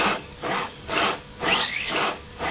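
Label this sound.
hand saw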